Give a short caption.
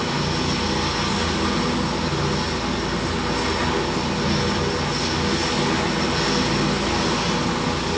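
Helicopter running on the ground with its rotor turning: a steady turbine engine and rotor noise with a constant high whine.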